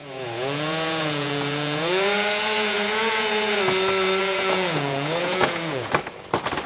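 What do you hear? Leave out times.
A gas chainsaw runs, its pitch dipping slightly.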